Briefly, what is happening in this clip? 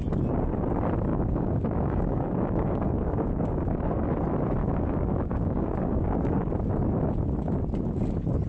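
Wind buffeting the microphone on an open boat: a loud, steady low rumble with rapid crackling.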